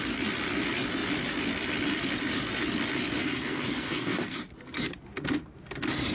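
Ice-shaving machine grinding a block of ice into shaved ice: a steady rough grating over a low hum. At about four seconds a sharp click comes, and the grinding then goes on in short spurts.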